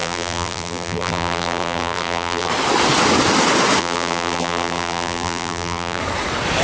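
Small sea waves breaking and washing up a sandy beach, a steady rush of surf that swells louder about halfway through, eases off, then builds again near the end, with some wind on the microphone.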